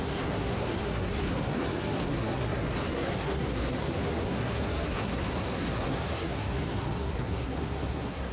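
Large waterfall and rapids in full, churning flow, a loud, steady rush of white water with no break.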